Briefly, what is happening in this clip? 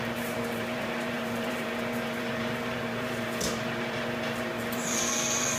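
Steady electrical hum with several fixed tones, like a running appliance or fan.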